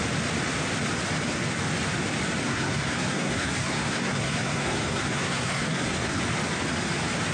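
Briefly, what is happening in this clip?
Steady, even rushing noise that does not change in level.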